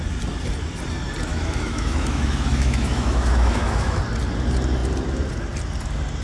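A car passing on the street, its noise swelling to a peak about halfway through and then fading, over footsteps on the sidewalk.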